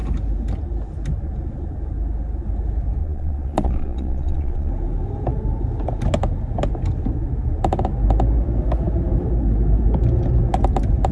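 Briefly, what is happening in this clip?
Low, steady cabin rumble of a 2012 Toyota RAV4 under way, with irregular light clicks and jingling rattles throughout.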